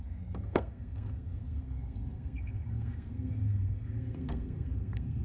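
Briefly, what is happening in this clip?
Light plastic clicks and taps from a toy RC car and its controller being handled.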